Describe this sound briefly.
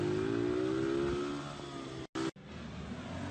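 Motorcycle engines revving and accelerating, the pitch climbing as the throttle is opened.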